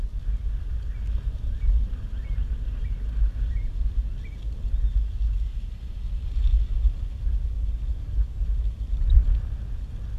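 Wind buffeting the microphone on a moving bicycle, a gusting low rumble, with a run of six short high chirps about half a second apart between about one and four seconds in.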